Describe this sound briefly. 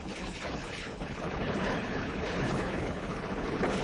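Subway train running at top speed, a loud, steady rumble and rattle of wheels on the track.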